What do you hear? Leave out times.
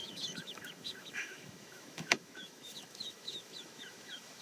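Ducklings peeping rapidly and repeatedly from inside a plastic pet carrier.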